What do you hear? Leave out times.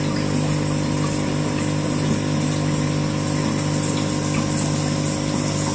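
Aquarium pump running with a steady hum and the wash of moving water.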